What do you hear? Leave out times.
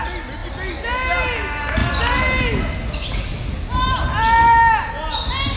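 Indoor basketball game echoing in a large hall: a basketball bouncing on the hardwood court.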